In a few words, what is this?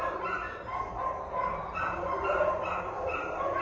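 animals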